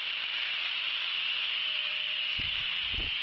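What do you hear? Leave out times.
Angle grinder with a sanding disc running steadily against a purpleheart wood handle, sanding and shaping it: a continuous high-pitched grinding hiss over a thin steady motor whine.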